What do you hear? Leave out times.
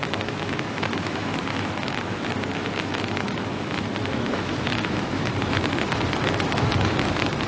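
Finely divided titanium metal burning fiercely in air.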